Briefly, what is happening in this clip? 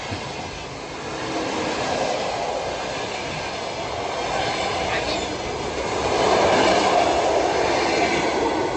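Locomotive-hauled passenger train passing close by at speed.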